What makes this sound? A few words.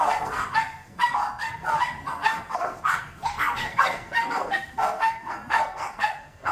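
dog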